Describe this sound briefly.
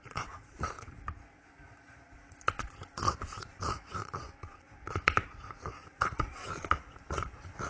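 French bulldog gnawing a chew bone: irregular chewing and crunching clicks of teeth on the bone, with no steady rhythm.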